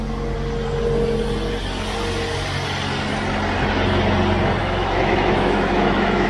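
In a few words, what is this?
car engine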